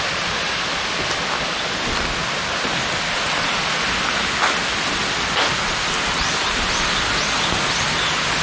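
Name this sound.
ambient noise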